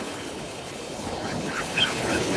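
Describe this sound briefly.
Ocean surf washing in a steady rush.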